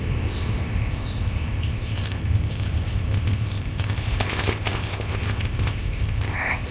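Plastic mailer bag crinkling and rustling as it is handled and opened, a dense run of short crackles through the middle.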